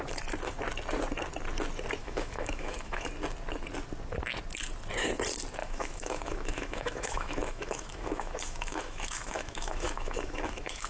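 Close-miked chewing and biting of small pan-fried buns (shengjian bao), with crisp crunches and sharp mouth clicks coming irregularly throughout.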